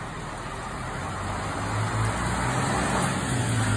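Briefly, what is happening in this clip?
City bus diesel engine idling.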